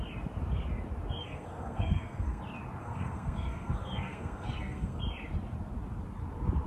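A small bird chirping over and over in short falling notes, about two or three a second, over a low steady rumble; the chirping stops about five and a half seconds in, and a brief sharper sound comes near the end.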